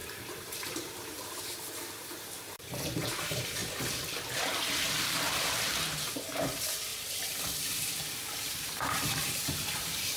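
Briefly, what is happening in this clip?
Kitchen tap running into a plastic bowl in a stainless steel sink as carrots are washed and scraped, with scattered clicks and knocks.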